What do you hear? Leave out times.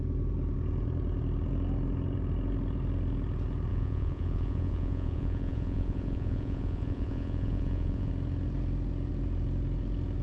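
A vehicle's engine running at a steady pitch over a heavy low rumble.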